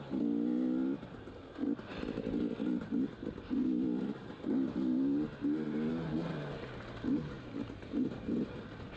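2020 KTM 250 XC TPI two-stroke dirt bike engine, freshly rebuilt top end, revving up and dropping back again and again as it is ridden on and off the throttle.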